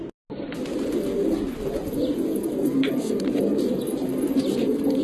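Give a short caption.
Many domestic pigeons cooing together, a dense chorus of overlapping low coos.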